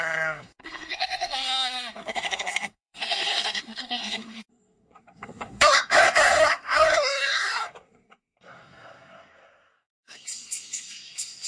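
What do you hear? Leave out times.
A run of animal calls: sheep bleating several times.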